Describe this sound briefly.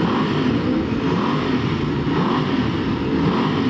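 Racing motorcycle engines running at speed, their pitch rising and falling without a break.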